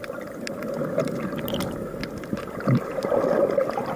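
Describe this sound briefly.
Muffled underwater gurgling and sloshing of sea water as heard by a submerged camera.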